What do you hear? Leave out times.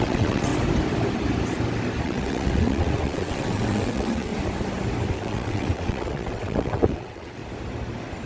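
Wind buffeting the microphone over a steady rumble of distant city traffic and trains.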